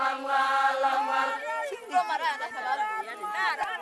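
A group of voices chanting together on a long held note, which breaks off about halfway through into several people talking at once.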